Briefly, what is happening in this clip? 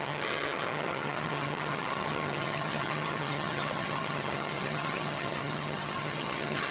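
Freight train of bogie tank wagons rolling steadily past, a continuous rumbling hiss of wheels on rail.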